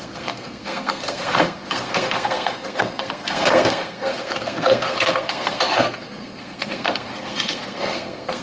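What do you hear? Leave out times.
Irregular small clicks and scrapes of hand work on stiff white pieces, as zip ties are threaded through them and pulled tight to hold them together.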